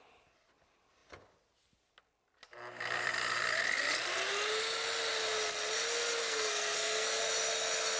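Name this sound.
track saw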